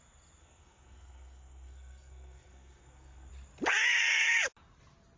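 A sudden loud, harsh scream with a flat, unchanging pitch about four seconds in, lasting under a second and cut off abruptly. Before it there is only a faint steady high-pitched whine over a low rumble.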